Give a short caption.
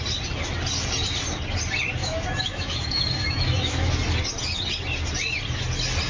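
Many caged small birds chirping together in a constant, dense din of overlapping chirps, over a steady low hum.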